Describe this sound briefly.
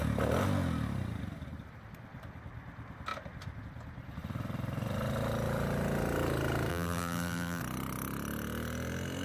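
A 125cc four-stroke sport ATV engine being ridden, its pitch climbing as it accelerates and falling as it eases off, several times over.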